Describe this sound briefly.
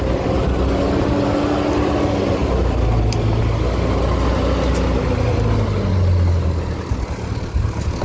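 Pickup truck's engine running as the truck drives off along a dirt track, its pitch rising and falling several times.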